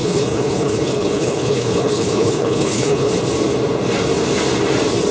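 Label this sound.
whiteboard eraser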